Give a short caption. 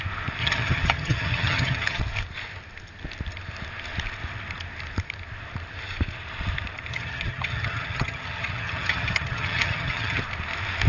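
Snowboard sliding and carving through deep powder snow.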